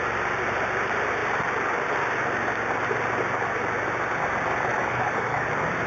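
A faint, steady engine hum under a steady hiss, from the machinery moving the boat trailer, with a few small clicks.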